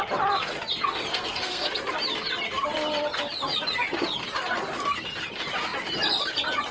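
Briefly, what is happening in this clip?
Many chickens clucking and calling over one another, a dense, continuous chatter of short calls.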